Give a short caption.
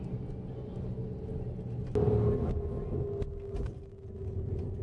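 Coach bus running down the road, heard inside the cabin: a steady engine and tyre rumble.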